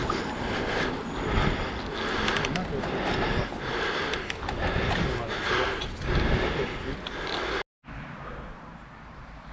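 Wind rushing over the microphone and tyre noise from road bikes rolling on tarmac: a steady rough hiss with occasional small knocks. It cuts off abruptly about seven and a half seconds in, giving way to much quieter outdoor background.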